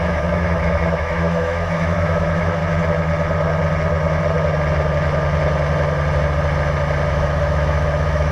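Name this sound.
drone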